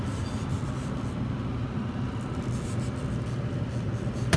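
Boat motor running steadily while trolling, a low even hum. One sharp knock near the end.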